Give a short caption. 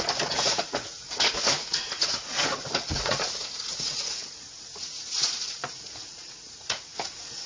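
Paper baking soda package crinkling and rustling as the powder is tipped out of it into a clay volcano's crater, with many small crackles throughout.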